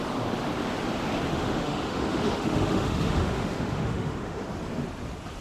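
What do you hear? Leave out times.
Sea waves surging and breaking against the boulders of a rocky breakwater, the water foaming between the rocks, rising and falling in swells. Wind rumbles on the microphone underneath.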